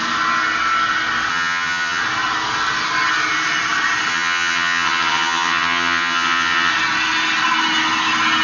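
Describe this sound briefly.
Automatic dish head polishing machine running steadily, its motor-driven abrasive head grinding and polishing a stainless steel dish head. A steady mechanical whine of several tones over a grinding hiss.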